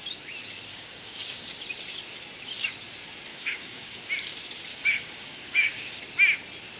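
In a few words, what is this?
bird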